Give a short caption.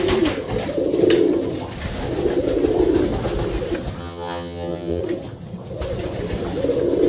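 Alföldi-Körösi tumbler pigeons cooing, low repeated coos overlapping one another without a break.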